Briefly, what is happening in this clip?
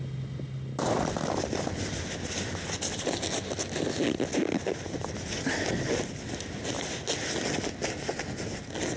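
A faint steady low hum.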